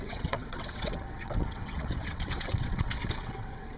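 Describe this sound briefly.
Water splashing and sloshing in a boat's livewell as a dip net is swept through it, with scattered small knocks.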